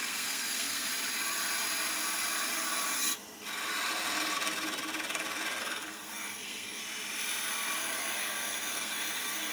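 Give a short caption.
WoodRiver parting tool cutting into a small piece of spinning maple on a wood lathe, parting it off at a slight upward angle: a rasping cut that comes and goes in spells over the lathe's steady running. Later the cutting stops and only the lathe runs on, with one short rising squeak.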